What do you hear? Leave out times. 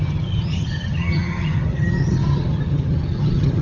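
Small birds chirping over and over.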